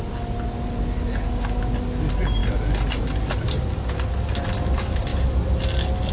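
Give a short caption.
Inside an AVE Series 103 high-speed train at speed: a steady low rumble from the running gear, with faint electric whines gliding slowly in pitch.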